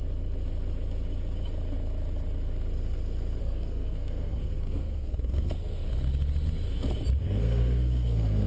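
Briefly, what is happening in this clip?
Land Rover Discovery 1's 300Tdi 2.5-litre four-cylinder turbodiesel, heard from inside the cabin.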